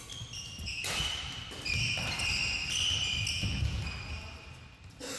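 Badminton doubles rally on an indoor court: sports shoes squeaking in short high chirps on the floor, footsteps thudding, and a sharp racket strike on the shuttlecock a little over half a second in. The loudest thud comes about three and a half seconds in.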